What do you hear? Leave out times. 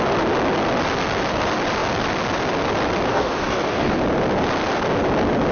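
Steady rushing wind noise on the onboard microphone of an FPV model glider. Its electric motor is off and the glider is soaring, so no motor whine is heard.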